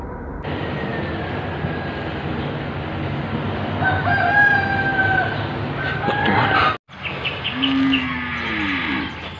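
Steady outdoor background noise with animal calls: a held, pitched call around the middle and a few low falling calls a little later.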